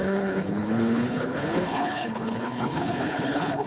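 Small youth motocross bike engines revving as the riders pass close by. The pitch climbs slowly over the first couple of seconds, then wavers up and down with the throttle.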